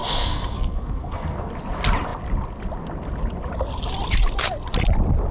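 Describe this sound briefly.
Seawater sloshing and splashing around a camera held in the surf, with a low churning rumble.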